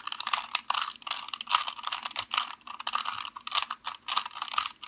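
Plastic 2x2x2 Rubik's Cube having its layers turned quickly through a solving algorithm: a dense, uneven run of many short plastic clicks and clacks as the faces snap round.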